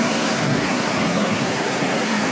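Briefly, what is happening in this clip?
Surf breaking and washing up on a sandy beach, a steady rush of water, with wind buffeting the microphone.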